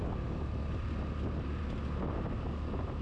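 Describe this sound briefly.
Honda Navi scooter's small single-cylinder engine running under way in city traffic, its note rising and falling with speed over steady road noise.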